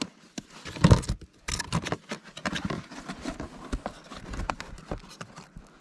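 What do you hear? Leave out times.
Plastic packaging and gear being handled at close range.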